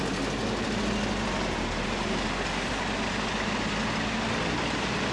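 Opel Rekord C driving along a dirt track, its engine running steadily over a constant hiss of road noise.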